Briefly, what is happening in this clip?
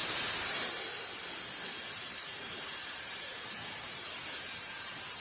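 Electric belt sander, turned upside down, running steadily with a high whine while a wooden transom knee is pressed against the belt to sand off saw marks and chamfer its edges.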